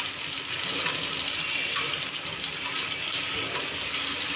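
Yogurt-marinated chicken pieces frying in oil in a pan: a faint, steady sizzle with a few light ticks.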